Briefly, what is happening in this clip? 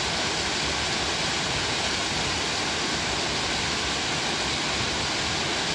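Small waterfall spilling down a rocky cascade, a steady, unbroken rush of falling water.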